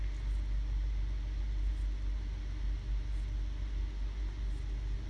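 Steady low rumbling hum of background noise with no speech, level and unchanging throughout.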